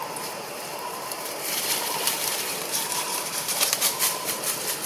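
Dry fallen leaves crackling and rustling under a baby macaque's hands and feet as it moves across the leaf litter, starting about two seconds in as a quick run of crisp crackles.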